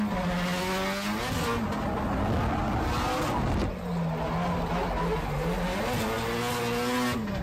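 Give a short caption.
Drift car on track, its engine revving up and falling back again and again as it slides, over loud tyre squeal.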